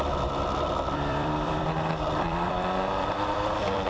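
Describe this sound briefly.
1980 Suzuki TF185's two-stroke single-cylinder engine running while riding, its pitch rising and falling repeatedly as the throttle is opened and eased off over the dirt track.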